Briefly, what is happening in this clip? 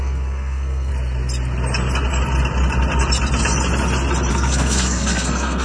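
Crawler bulldozer's diesel engine running steadily with a deep drone, over rattling, clanking and squeaking from its steel tracks.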